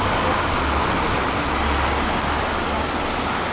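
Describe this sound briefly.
Steady rain and the hiss of traffic on a wet road, with gusts of wind buffeting the microphone in low rumbles.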